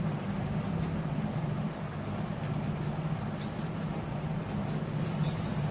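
Steady low hum over a constant rumbling noise, with a few faint light ticks.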